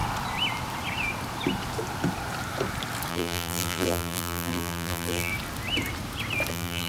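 Lakeside ambience with water lapping. A songbird sings a short sweeping whistled phrase at the start and repeats it near the end. In between come a few small knocks and rattles as a fishing rod and a small hooked fish are handled and the fish is unhooked.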